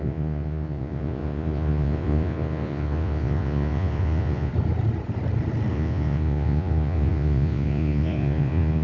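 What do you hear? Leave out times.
Motorcycle engine running as it rides slowly.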